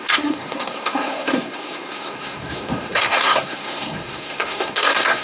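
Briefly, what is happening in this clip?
Scouring pad scrubbing over the face of a rust-etched steel saw blade in quick, uneven strokes, rubbing and scraping the metal.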